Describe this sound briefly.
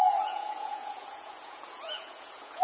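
Night-time outdoor ambience: a steady high insect trill like crickets.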